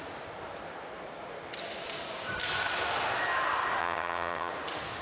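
Kendo bout: sharp clacks of bamboo shinai and stamping feet on a wooden floor, a few single hits, followed by a loud drawn-out shouted kiai from about two and a half seconds in that fades before the end.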